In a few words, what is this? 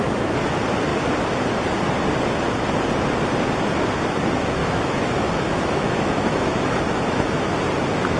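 ambient noise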